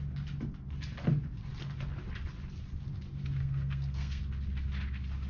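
Pages of a large Bible being leafed through by hand: a string of light papery rustles and flicks, with one sharper knock about one and a half seconds in. A steady low hum runs underneath.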